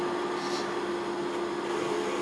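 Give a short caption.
Sony VPL-EX1 LCD projector running, its cooling fan giving a steady whir with a constant hum and a few light clicks.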